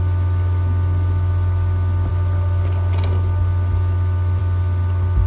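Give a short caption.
Steady low electrical hum with fainter steady high tones above it, unchanging throughout, with a few faint clicks.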